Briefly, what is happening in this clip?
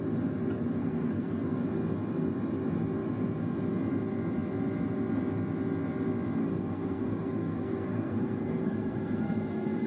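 Cabin noise inside a Boeing 767-400 climbing just after takeoff: the twin turbofan engines at climb power give a steady roar with a hum of several steady tones.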